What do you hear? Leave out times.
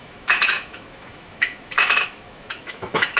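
Four short, faint rasping sounds as a LipSense liquid-lipstick applicator wand is swept across the lips.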